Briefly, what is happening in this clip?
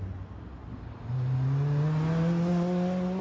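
Cars driving past one after another, their engines accelerating with rising pitch.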